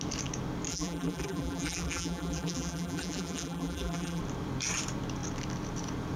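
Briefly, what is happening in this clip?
Light plastic clicks and clacks of a 3D-printed prop revolver being handled and its cylinder worked by hand, scattered and irregular.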